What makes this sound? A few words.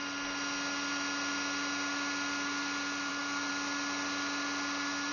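heat gun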